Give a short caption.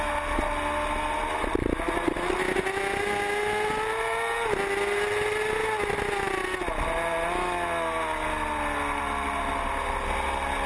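Sport motorcycle engine at track pace, its revs climbing under acceleration and dropping off as the bike slows for corners, again and again. Wind rush runs under the engine note.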